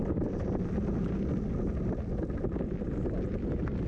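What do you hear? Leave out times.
Wind buffeting the microphone of a rider on the move: a steady, heavy low rumble that does not let up.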